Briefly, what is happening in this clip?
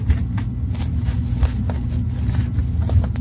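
Bubble wrap crinkling and crackling as it is handled and pulled open, in many short irregular crackles, over a steady low hum.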